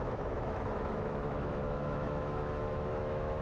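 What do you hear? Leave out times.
Lambretta scooter engine running under way, its note rising and falling with road speed, over heavy wind buffeting on the microphone.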